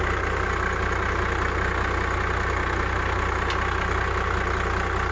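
1995 Dodge Ram 3500's 5.9-litre Cummins diesel engine idling steadily, with a faint click about three and a half seconds in.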